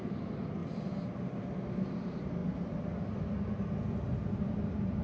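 Steady mechanical hum with a low drone and hiss, a machine running continuously in the room.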